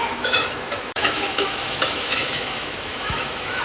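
A spoon stirring and scraping chunks of elephant foot yam and onion in an open aluminium pressure cooker, with a faint sizzle of the masala frying underneath. The scrapes are light and come mostly in the first second.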